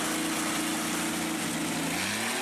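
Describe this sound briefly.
The rat rod's engine running steadily.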